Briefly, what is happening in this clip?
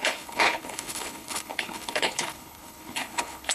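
Scattered light clicks and knocks of wooden hold-down clamps being loosened with a screwdriver and the carved wooden board being handled free of the CNC bed.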